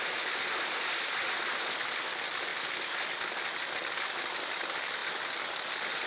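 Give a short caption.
Dense mass of firecrackers going off together.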